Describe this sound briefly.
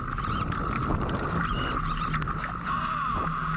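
Water rushing and splashing against the hull of an RC Laser model sailing yacht heeled over in choppy water, with wind buffeting the onboard microphone.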